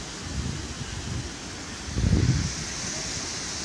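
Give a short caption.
Big surf breaking and washing up a sand beach, a steady hiss of the sea.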